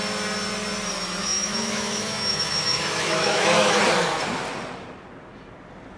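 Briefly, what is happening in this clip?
Homebuilt quadcopter's electric motors and propellers whirring steadily in flight with a constant pitch.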